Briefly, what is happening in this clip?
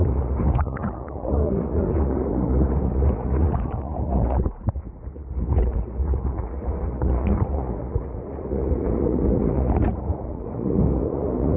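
Whitewater of a river in high water rushing and churning.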